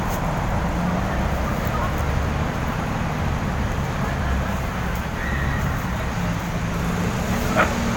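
Steady low outdoor rumble, like distant traffic, with one short sharp sound about seven and a half seconds in.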